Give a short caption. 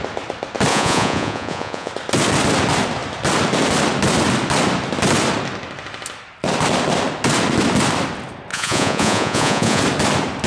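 Blank gunfire from WWII weapons: rapid machine-gun bursts mixed with single rifle shots, crackling almost without a break.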